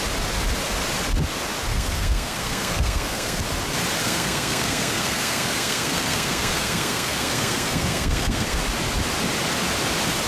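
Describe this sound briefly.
Hurricane wind and driving rain, with gusts rumbling on the microphone.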